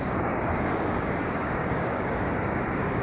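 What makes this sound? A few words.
ocean waves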